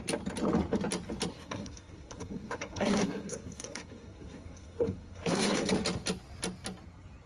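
Plastic lawnmower rear wheel knocking, clicking and rattling as it is worked by hand onto its axle shaft. The loudest knock comes about three seconds in, and a cluster of rattles follows around six seconds.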